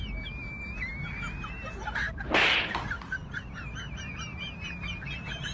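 A high, warbling, bird-like whistle that trills and wavers, broken about two and a half seconds in by one short, loud burst of noise.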